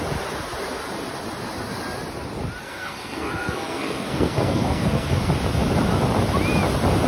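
Ocean surf breaking and washing up the beach, with wind buffeting the microphone. The wash grows louder about halfway through as waves break and foam in close.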